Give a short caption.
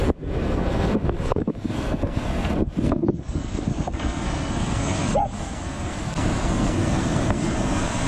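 Loud, steady rush of whitewater rapids heard at close range from a kayak through an action camera's microphone, with wind and water buffeting the mic.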